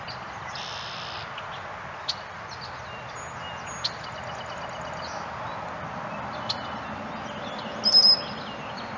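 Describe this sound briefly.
Male red-winged blackbird giving short, sharp calls, four loud ones spread apart, with fainter chirps between, over a steady background hiss.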